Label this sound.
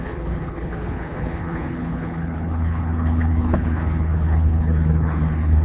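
motor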